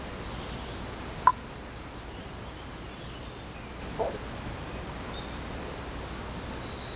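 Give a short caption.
Small birds chirping and singing in short, high calls scattered throughout, over a steady low background noise.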